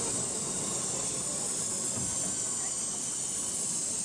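Steady hiss of escaping steam from a standing ČSD class 475.1 steam locomotive, No. 475.196, kept in steam.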